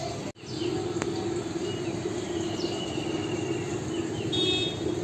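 Outdoor ambience: a few birds chirping, with one longer, thin whistled call in the middle, over a steady low hum and background noise. The sound drops out for an instant near the start.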